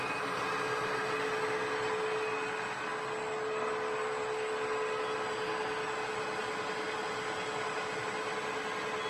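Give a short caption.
Metal-working lathe spindle and drive running steadily with a constant whine.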